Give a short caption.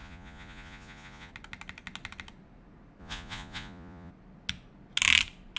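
Fast typing on a Keycult No.1/65 mechanical keyboard with lubed Pomcicle switches, a polycarbonate plate and GMK keycaps: a dense, even clatter of keystrokes.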